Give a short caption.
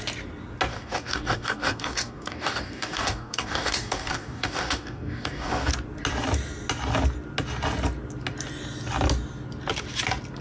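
Hands working vinyl decal pieces and transfer tape onto a hard clear acrylic water bottle: irregular clusters of small clicks, taps and crinkles from fingernails, tape and plastic. A faint steady hum runs underneath.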